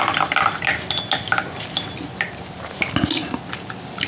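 Tea poured in a thin stream from a small porcelain pitcher into porcelain tasting cups: faint trickling and drips with a few light porcelain clicks, the loudest about three seconds in.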